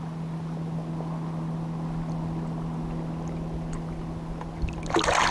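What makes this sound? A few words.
splash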